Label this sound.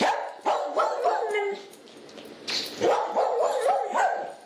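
dog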